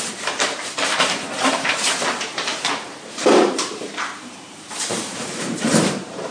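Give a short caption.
Packaging being handled and rustled in irregular crinkling bursts.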